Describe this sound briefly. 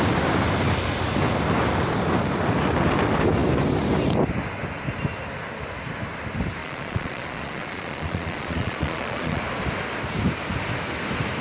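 Surf breaking and washing up on a sandy beach, with wind buffeting the microphone.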